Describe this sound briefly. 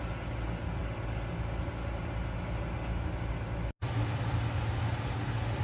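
Steady low hum and whir of a kitchen appliance running.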